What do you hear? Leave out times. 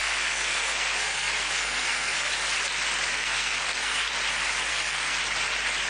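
Theatre audience applauding steadily, welcoming a performer onto the stage.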